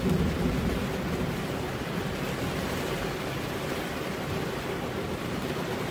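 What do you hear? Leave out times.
Steady rain falling on a car window, heard from inside the car.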